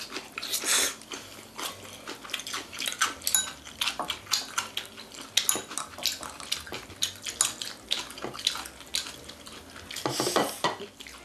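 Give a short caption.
Chopsticks clicking and scraping against ceramic plates and bowls in quick, irregular taps, with chewing and other eating sounds in between.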